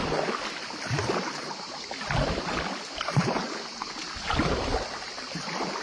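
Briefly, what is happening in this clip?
Kayak paddle strokes through calm water.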